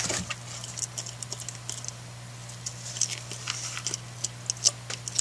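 Irregular light clicks, taps and scratches in a plastic tub of loose substrate, where Chinese water dragons are moving and feeding on dubia roaches. A steady low hum sits underneath.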